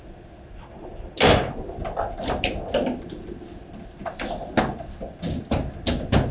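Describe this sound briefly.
Foosball table: scattered sharp knocks and thuds of the ball and rods striking the table, a few of them much louder than the rest, over a faint steady hum.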